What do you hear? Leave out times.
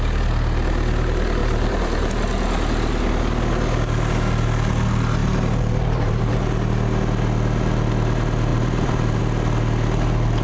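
Diesel engine of a Bobcat 331 compact excavator running hard under load as the boom pushes against a tree.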